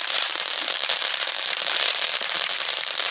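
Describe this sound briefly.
Ground fountain firework spraying sparks with a dense, continuous crackle of rapid sharp pops.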